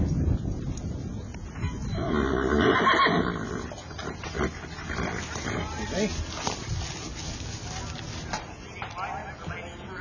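A horse whinnying, a loud wavering call lasting about a second and a half, starting about two seconds in.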